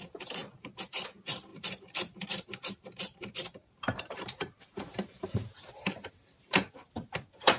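Socket ratchet clicking in repeated strokes, about three a second at first and then more irregular, as a 10 mm bolt is driven.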